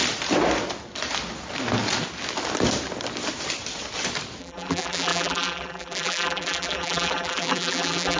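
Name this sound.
wrapping paper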